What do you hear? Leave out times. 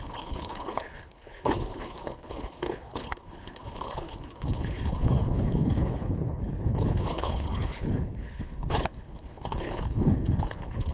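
Mountain bike ridden fast down a dirt trail: a rumble of knobbly tyres on dirt and wind on the microphone.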